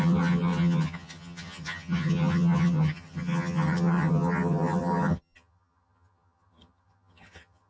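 A cat growling over meat it has its mouth on: a low, wavering growl in three long stretches, cut off sharply about five seconds in, followed by a few faint clicks.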